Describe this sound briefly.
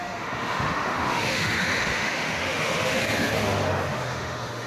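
A road vehicle passing close by.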